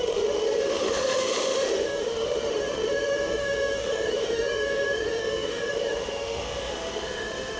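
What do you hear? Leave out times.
Handheld heat gun blowing steadily over wet acrylic pour paint, a constant motor-and-fan noise with a steady whine, swelling a little at times as it is moved about.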